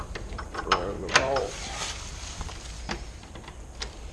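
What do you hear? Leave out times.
A ring of keys jangling, with scattered clicks and knocks of door-lock hardware being handled.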